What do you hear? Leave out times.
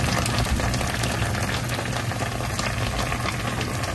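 Frozen winged gyoza frying in a nonstick pan, a steady sizzle of water and oil bubbling around the dumplings.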